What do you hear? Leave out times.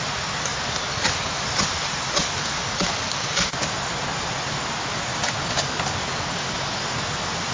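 Repeated chopping.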